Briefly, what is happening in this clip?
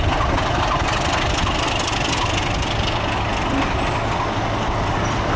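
British Rail mainline diesel locomotive engines running with a loud, steady, heavy drone as a Class 26 locomotive moves slowly along the platform.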